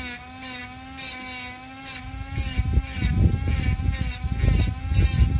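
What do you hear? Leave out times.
Power tool grinding metal on a rear drum-brake backing plate, throwing sparks. The motor's whine sags and wavers under load, with rapid, repeated loud scraping bursts as the tool bites.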